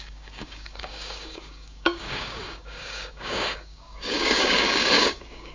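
A person slurping spicy instant noodles, one long loud slurp about three and a half seconds in, preceded by sniffing and short breaths through the nose.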